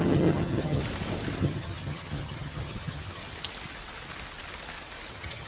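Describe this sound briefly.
Steady rain hissing.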